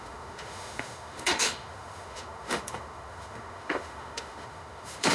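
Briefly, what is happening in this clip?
Hard plastic RIDGID tool boxes being handled and set down on a plywood slide-out tray in a pickup bed.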